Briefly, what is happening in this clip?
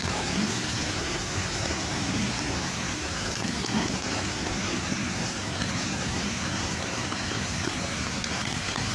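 Light rain falling steadily, an even hiss with scattered sharp ticks of individual drops.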